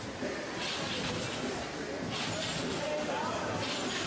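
Indistinct voices over steady background noise in a gym, with a couple of short noisy bursts, about a second in and again past two seconds.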